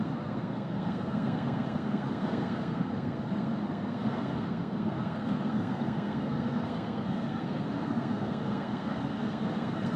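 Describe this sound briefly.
Steady running noise inside a passenger car of an E5 series Shinkansen travelling at speed: an even, low rumble with no breaks.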